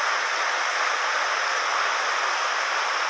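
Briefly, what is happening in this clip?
Shallow mountain stream rushing over a stony riffle: a steady hiss of running water.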